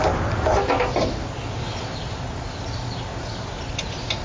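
A few sharp metal clicks of a screwdriver and parts being worked on a lawn mower's small engine, over a low steady outdoor hum with faint bird calls. The loudest click comes near the end.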